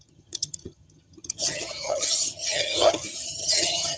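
Mustard oil poured into a hot kadai, starting to hiss and crackle about one and a half seconds in as it heats in the pan. A metal spatula clinks against the pan near the end.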